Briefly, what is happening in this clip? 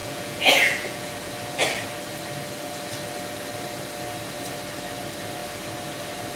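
Steady hum of workshop machinery, with scattered metal clicks and knocks as a steel indexing fixture and machine vise are handled during setup.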